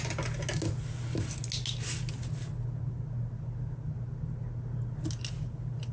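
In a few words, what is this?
scissors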